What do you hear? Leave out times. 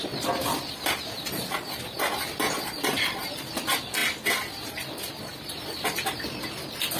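Scattered sharp clinks and taps of a spoon and fingers against metal dinner plates during a meal, with light scraping between them.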